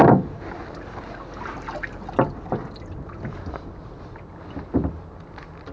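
Water splashing in a fish holding tank as muskies are handled, with one loud splash at the start and a few smaller ones later over a steady low background.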